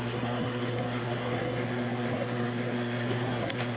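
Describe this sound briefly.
Rooftop ventilation and air-conditioning equipment running with a steady low hum.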